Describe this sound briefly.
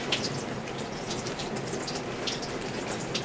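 Small irregular wet clicks and cloth rustling as sardine fillets are wiped and patted dry in a terry towel, over a faint steady hum.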